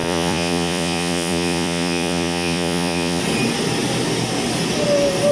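Steady rushing air noise of a Cynosure Elite hair-removal laser system running during treatment, with faint short high beeps about twice a second.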